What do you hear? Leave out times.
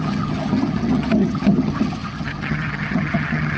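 Wind buffeting the microphone over the rush and slap of choppy lake water, first as the Hobie 16 catamaran's hulls cut through the waves under sail.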